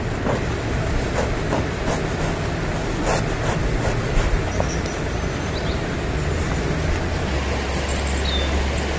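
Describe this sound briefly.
Knife sawing through a sesame-seed burger bun.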